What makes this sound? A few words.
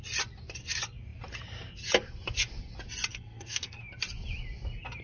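scraper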